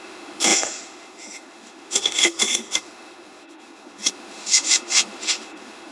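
A series of sharp clicks: one loud click about half a second in, then a quick cluster of clicks around the middle and another cluster a couple of seconds later.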